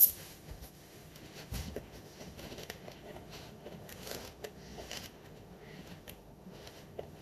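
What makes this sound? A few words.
chewing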